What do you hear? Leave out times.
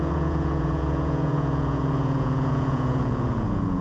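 Light aircraft's piston engine running steadily.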